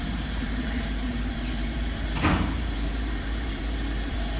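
Steady low background hum, with a single sharp knock about halfway through.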